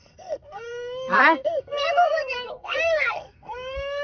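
A toddler girl crying in a run of long, high wails that rise and fall, about five of them with short breaks between. She is crying because another child hit her while they were playing.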